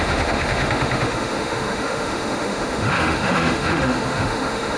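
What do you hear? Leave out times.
Milling machine end mill taking light cuts across a small round shaft.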